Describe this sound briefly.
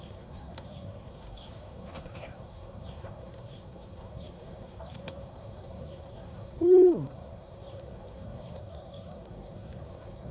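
Sausages and bacon sizzling faintly on a gas grill plate, with small scattered crackles.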